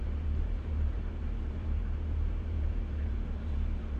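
Sailboat's engine running steadily at slow harbour speed: a low rumble with a faint steady hum above it, under an even rushing noise.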